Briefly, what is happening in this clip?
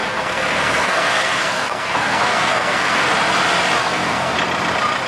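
Off-road vehicle running steadily, a continuous mechanical noise with no sharp knocks.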